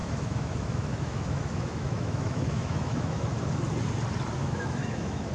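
Wind buffeting the camera microphone: a loud, steady rumbling noise that covers other sounds.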